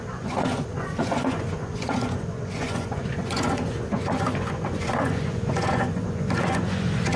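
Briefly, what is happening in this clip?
Irregular light clicks and taps from hand-knotting a nylon cast net with a wooden netting needle and mesh gauge.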